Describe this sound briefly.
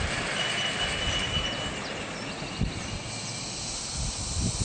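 5-inch gauge live steam model Duchess class locomotive and its riding truck running along the rails: wheels rumbling and clicking on the track.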